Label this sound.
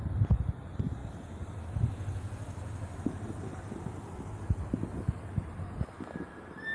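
fireworks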